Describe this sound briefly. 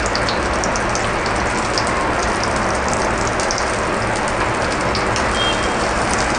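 Egg-coated mutton shami kababs sizzling steadily in a little hot oil on a nonstick pan, with scattered small crackles.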